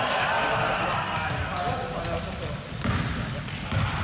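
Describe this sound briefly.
Basketball dribbled on a hardwood gym floor.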